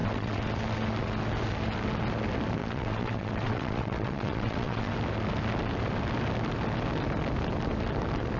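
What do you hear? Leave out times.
Multirotor drone's motors and propellers buzzing steadily, with wind rushing over the onboard camera's microphone.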